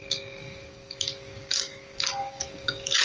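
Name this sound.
plastic sheet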